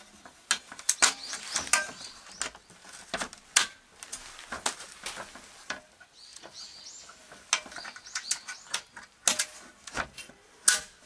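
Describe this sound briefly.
Scattered clacks, knocks and short rattles as gloved hands handle, set and latch perforated cargo panels in a vehicle's rear load area, with rustling in between. Birds chirp faintly now and then.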